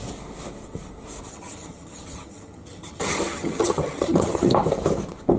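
A pen scratching faintly on a paper pad, then louder rustling and handling of paper pads from about three seconds in, with a few sharp clicks.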